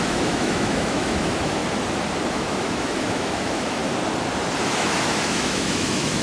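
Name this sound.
ocean waves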